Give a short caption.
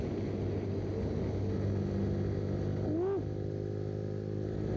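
Yamaha R15 V3's 155 cc single-cylinder engine running at highway cruising speed, heard from the rider's seat.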